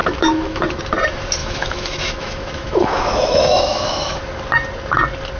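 Metal cookware and utensils knocking and clinking a few times, some strikes briefly ringing, with a scraping stretch about two and a half seconds in. A steady hum runs underneath.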